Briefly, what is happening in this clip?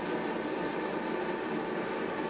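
Heat blower running steadily, an even rushing noise with a faint hum, preheating the hot bulb of a Tuxham two-stroke hot-bulb semi-diesel until it glows red, which must happen before the engine can be started.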